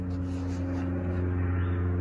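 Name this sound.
photo album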